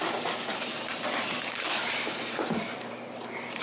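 Gift-wrapping paper rustling and crinkling as a wrapped present is handled, with a few sharp crackles scattered through.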